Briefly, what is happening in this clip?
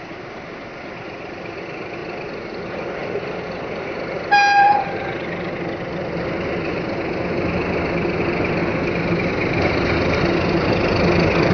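A 060-DA (LDE2100) diesel-electric locomotive with a Sulzer engine approaches, its engine growing steadily louder.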